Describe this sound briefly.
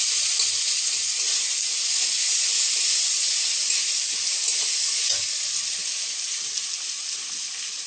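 Sliced onion and ginger sizzling as they fry in a little hot oil in a kadai.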